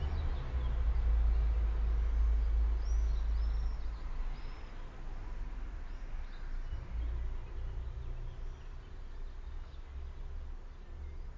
clervaux, church, bell
The bell play of Clervaux's church St. Barholomäus. Here recorded at 7 clock p.m.
At the end the slamming of some car doors nearby.
Clervaux, Kirche, Glocke
Das Glockenspiel der Clerfer Dekanatskirche. Aufgenommen um 7 Uhr abends. Am Ende das Schlagen von Autotüren.
Clervaux, église, cloches
Le carillon de l’église Saint-Barthélemy de Clervaux. Enregistré à 19h00. À la fin, une portière de voiture qui claque.
Projekt - Klangraum Our - topographic field recordings, sound objects and social ambiences
10 July, 18:49